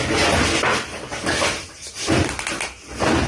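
Rustling and scuffling as a cat bites and kicks at a plush toy, with three louder scuffs.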